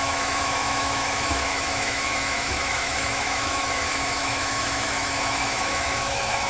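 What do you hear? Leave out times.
Hand-held blow dryer running steadily: a rush of air over a constant motor whine.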